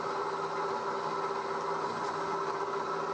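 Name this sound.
milling machine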